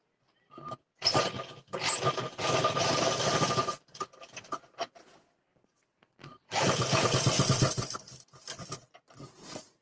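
Surya sewing machine stitching through a folded trouser waistband. It runs in two main spells, the first starting about a second in and lasting nearly three seconds, the second a shorter run of about a second and a half later on, with brief starts and stops in between.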